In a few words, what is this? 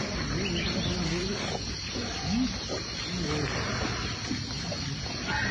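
rooster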